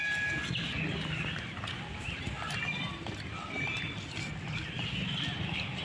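Short high-pitched animal calls and chirps over quiet outdoor ambience. The loudest call comes right at the start, and brief scattered chirps follow.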